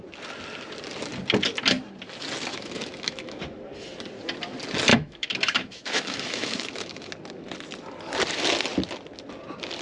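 Clear plastic protective wrapping on new motorhome mattresses rustling and crinkling as it is handled, with a few knocks from the wooden bed panels, the loudest about five seconds in.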